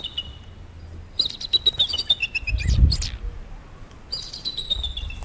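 Birds singing: three short phrases of quick high chirps, each sliding down in pitch. Near the end a louder, lower call drops in pitch and takes over.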